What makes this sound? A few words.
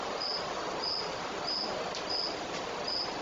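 cricket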